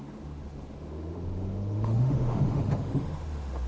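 Car engine accelerating from a near stop, heard from inside the cabin, rising in pitch over the first couple of seconds and loudest about halfway through.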